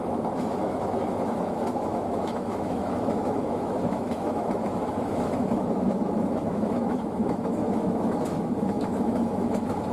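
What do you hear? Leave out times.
Narrow-gauge passenger train running along the track: a steady, loud rumble of the coach and wheels on the rails, with occasional faint clicks as the wheels pass over rail joints.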